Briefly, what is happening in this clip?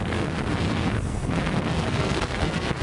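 Quadcopter's motors and propellers humming steadily, recorded by the camera on board, with wind rushing and buffeting the microphone in gusts.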